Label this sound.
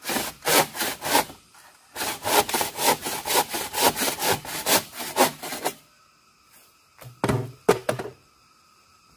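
saw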